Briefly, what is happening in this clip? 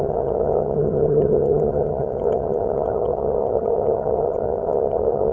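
Steady, muffled underwater noise picked up by a camera held just below the surface.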